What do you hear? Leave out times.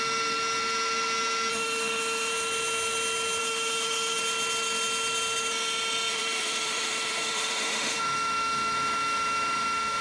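CNC router spindle milling a pocket in a PVC sheet with a small end mill, running with a steady high whine over continuous cutting noise.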